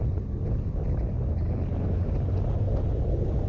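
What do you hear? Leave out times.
Steady wind rushing over the microphone of a camera on a moving motorcycle, with the motorcycle's engine and tyres running underneath.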